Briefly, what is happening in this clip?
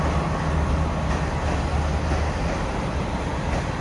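Udarata Menike express, a Sri Lanka Railways Class S14 diesel multiple unit, passing at low speed with a steady diesel engine drone and wheels running over the tracks.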